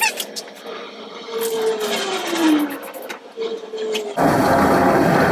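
Electric heat gun switched on about four seconds in, then running with a steady blowing hiss and a low motor hum as it dries fresh spray paint. Before it starts there is a faint, drawn-out falling tone.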